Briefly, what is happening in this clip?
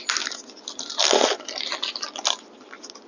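A small product box and its packing being opened and handled: faint rustling and crinkling in three short spells, with a few small clicks.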